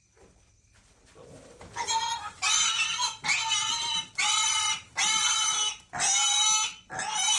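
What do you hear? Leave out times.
Piglet squealing.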